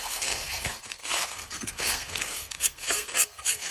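Rubber-tapping knife shaving a thin strip of bark from a rubber tree, a dry rasping scrape of the blade through the bark. The scrapes are longer at first, then come as short, even strokes about three a second near the end.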